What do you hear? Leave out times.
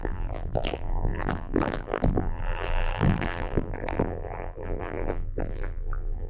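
Cardboard game box, paper rulebooks and scoring pad being handled and packed away: a string of light taps and knocks.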